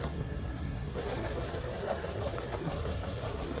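Electric drive motor and geartrain of a Redcat Gen-7 scale RC rock crawler whining at crawling speed, the pitch rising and falling as the throttle is worked. Light clicks come through as it climbs over the rock.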